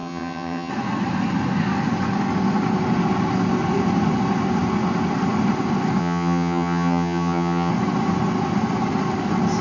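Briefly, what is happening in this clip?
Tidylife air fryer's fan motor starting up.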